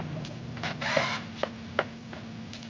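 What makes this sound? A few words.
cordless drill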